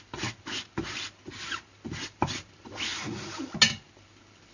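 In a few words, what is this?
kitchen utensils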